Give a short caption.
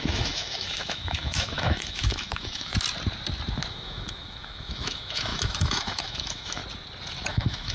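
Twigs and kindling snapping and crackling as a small campfire is lit and fed.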